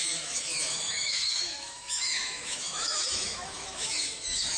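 Chorus of caged parrots and other aviary birds calling, high-pitched and continuous with louder bursts every second or so.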